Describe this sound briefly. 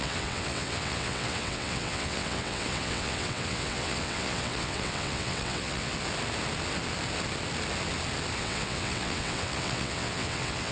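Steady rushing wind noise from the airstream over a camera mounted outside on the wing of a Cessna 162 Skycatcher in flight, even and unbroken, covering any engine sound.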